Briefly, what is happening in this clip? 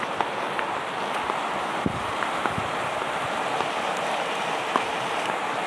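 Footsteps on a dirt path and concrete steps, a scattering of soft scuffs and taps, over a steady rushing hiss.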